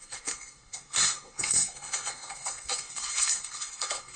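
Scissors snipping the shrink-wrap on a sealed hockey card box, then the plastic wrap crinkling and the cardboard box being torn open: scattered clicks and rustles, with one sharp click about a second in.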